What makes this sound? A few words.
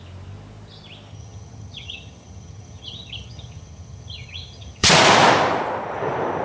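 gunshot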